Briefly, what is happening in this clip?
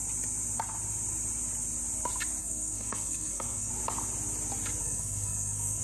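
Pickleball paddles striking the hard plastic ball in a rally.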